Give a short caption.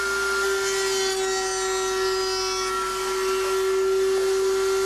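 Router in a router table running at full speed, a loud high-pitched motor whine, while a hardwood cutting board is fed along the bit to put a rounded curve on its edges.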